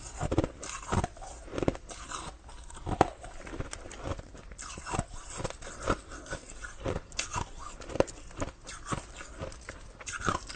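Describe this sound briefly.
Close-miked biting and crunching of a frosty block of purple flavoured ice: many irregular crisp crunches and chews follow one another throughout.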